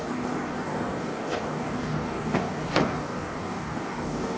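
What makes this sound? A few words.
car door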